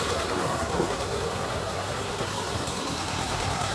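Ford 860 tractor engine idling steadily.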